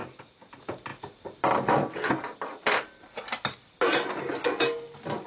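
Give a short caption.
Hammer blows, metal on metal, driving a tight-fitting needle roller bearing into a Panhard Dyna Junior rear suspension arm clamped in a vise.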